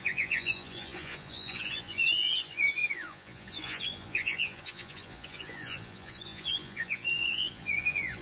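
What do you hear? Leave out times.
Oriental magpie-robin singing: a varied run of short whistled phrases that slide up and down, one after another with brief pauses.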